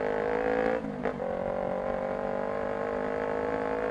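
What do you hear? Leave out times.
Kawasaki Ninja 250R parallel-twin with a straight-pipe exhaust, under way.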